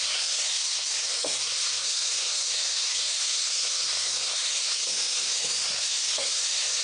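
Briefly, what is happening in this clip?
Onion and spice masala sizzling steadily in a nonstick frying pan as it is cooked down, with a few light knocks of a wooden spoon against the pan as it is stirred.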